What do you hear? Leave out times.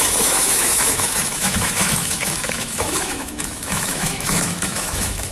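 A hand rummaging through small white plastic snap-fastener parts in a cardboard box: a continuous rustling rattle.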